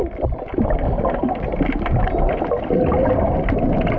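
Muffled underwater sound as picked up by a camera below the surface: a steady rush of water with scattered small clicks and bubbling. A short tone rises and falls right at the start, and a brief held tone comes about three seconds in.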